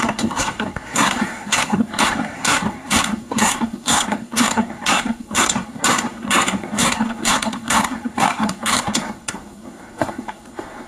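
Hand ratchet wrench clicking steadily, about three clicks a second, as a small ground bolt in the engine bay is backed out by hand. The clicking stops about nine seconds in.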